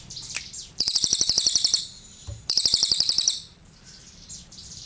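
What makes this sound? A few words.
crested jay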